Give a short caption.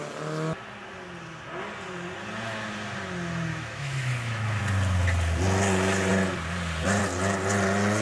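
Several rally cars driven hard one after another, engines revving up and down through gear changes as each passes.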